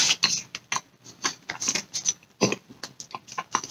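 A person chewing a mouthful of cheesecake close to a clip-on microphone, with irregular quick lip smacks and mouth clicks.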